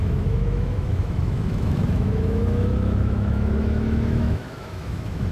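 Engine of the vehicle being ridden in, running loud and rising slowly in pitch as it pulls along, then dropping off sharply about four and a half seconds in, with road noise beneath.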